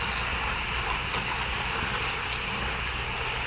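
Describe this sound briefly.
Pork and kimchi stir-fry sizzling on a cast-iron cauldron lid as it is turned with wooden spatulas, over a steady low hum.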